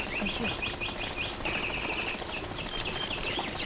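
Small birds chirping in quick runs of short high notes, several a second, over a faint steady background.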